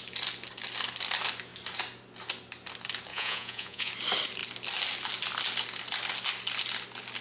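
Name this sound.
plastic packaging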